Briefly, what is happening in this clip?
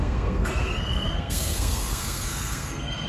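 R68 subway train of the D line pulling into the station.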